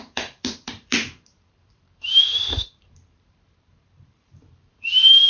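A quick run of sharp clicks, about five a second, then two short breathy whistles made through pursed lips. Each whistle is a single high note rising slightly, the second one held a little longer.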